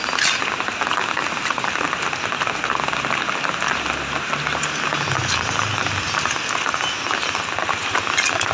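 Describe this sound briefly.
Steady rain falling on wet pavement and puddles: a dense, even patter of drops with scattered louder drip ticks.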